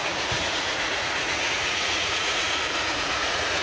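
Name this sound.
steam locomotive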